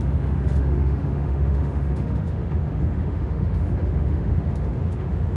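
Volvo FH timber truck on the move: a steady low diesel engine and road rumble with faint scattered clicks and rattles.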